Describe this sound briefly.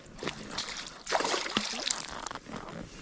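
Water splashing irregularly as a hooked fish thrashes at the surface and a landing net is worked through the water.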